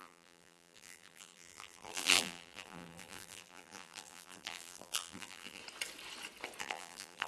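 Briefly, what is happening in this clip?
Close-up mouth sounds of eating tomato-stewed beef brisket mixed with saucy rice: wet chewing and slurping of spoonfuls, with about six louder noisy bursts spread through.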